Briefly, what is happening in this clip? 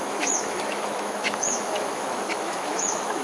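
Evening outdoor ambience: a steady high-pitched insect drone over a dense background hiss.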